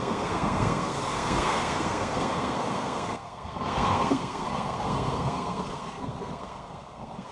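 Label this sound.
lake waves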